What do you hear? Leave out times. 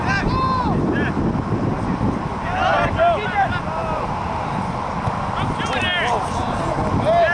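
Players shouting short calls to each other across a grass soccer field, many brief shouts one after another, over wind rumbling on the microphone.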